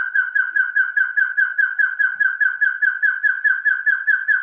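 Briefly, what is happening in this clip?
Puyuh gonggong (an Arborophila hill partridge) calling.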